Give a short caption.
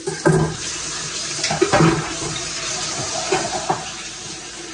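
Water running from a kitchen tap into a stainless-steel sink, with several sharp clinks and knocks as things are handled in the sink.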